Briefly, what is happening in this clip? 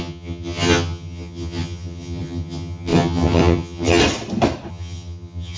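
Knocks, clunks and scrapes of things being handled, moved and set down. They come in two clusters.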